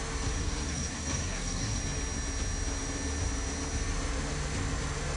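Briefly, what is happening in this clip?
Electric RC helicopter on T-REX 500 mechanics running steadily in flight. The brushless motor and gear train give a constant high whine over the rough rush of the rotors, heard from on board the scale Black Hawk fuselage.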